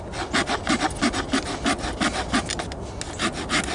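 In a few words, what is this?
knife saw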